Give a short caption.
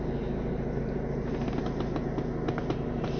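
Mazda RX-8's twin-rotor Renesis rotary engine idling steadily, heard from inside the cabin as a low, even hum.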